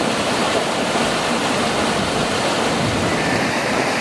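Canal water pouring over a concrete weir: a steady rushing noise.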